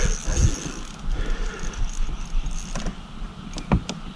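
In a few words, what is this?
kayak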